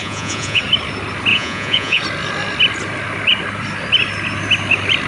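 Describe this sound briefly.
Common mynas calling: a busy mix of short chirps, whistles and chatter, with several quick runs of repeated high notes.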